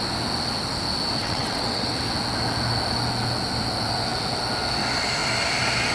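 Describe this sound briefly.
Crickets calling in a steady, unbroken high trill.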